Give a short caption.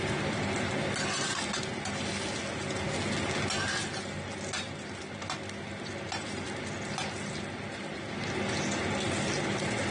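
Food frying with a steady sizzle in a stainless steel pan, swelling and easing, while a metal spatula turning the pieces clinks sharply against the pan many times at irregular moments.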